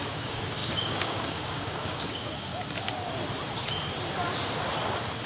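A steady, high-pitched insect drone, with faint short chirps repeating about every second or so.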